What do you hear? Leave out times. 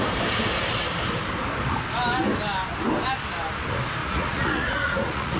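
A crowd of pigs grunting and squealing over a steady noisy din.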